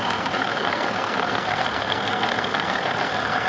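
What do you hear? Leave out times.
Vertical milling machine running.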